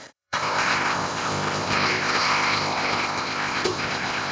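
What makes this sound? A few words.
traffic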